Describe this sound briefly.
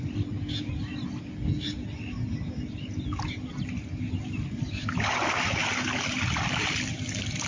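Water splashing and sloshing as a person wades and hauls a weed-tangled fishing net through shallow water.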